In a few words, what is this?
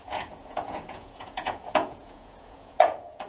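impact wrench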